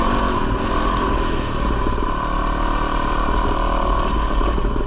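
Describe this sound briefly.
450cc four-stroke single-cylinder dirt bike engine running under way on a trail, its note rising and falling with the throttle.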